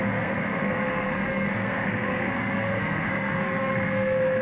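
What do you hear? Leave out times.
Steady machine hum with a whirring hiss, like a small motor or fan running. A clear hum tone holds steady.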